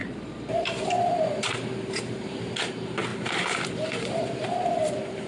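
A dove cooing twice, each call about a second long. Scattered light clicks and knocks come from a sanding block and tools being handled in a cardboard box.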